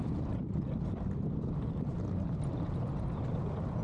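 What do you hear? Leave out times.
Steady low rumble of wind on the microphone mixed with the engine noise of motorcycles.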